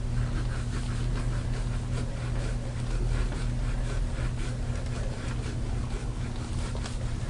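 Deep-tissue back massage: a dense, irregular run of soft rubbing strokes over skin and clothing, with a steady low hum beneath.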